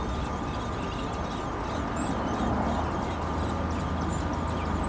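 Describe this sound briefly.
Common blackbird nestlings begging in the nest.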